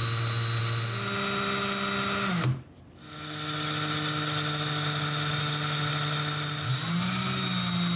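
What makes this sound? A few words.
cordless drill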